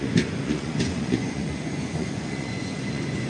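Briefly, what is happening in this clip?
Indian Railways passenger coaches of a departing express rolling past, with a steady rumble and repeated knocks as the wheels clatter over rail joints. Thin wheel squeal comes through at times.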